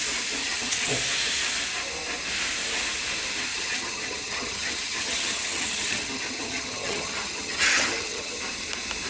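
Steady hiss of background noise, with a short louder rush about seven and a half seconds in and a couple of faint clicks, cutting off suddenly near the end.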